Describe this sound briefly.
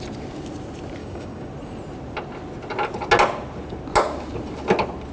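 Scattered sharp clicks and light rustling of small metal parts being handled: a hood latch and its mounting bolts being fitted and threaded in by hand.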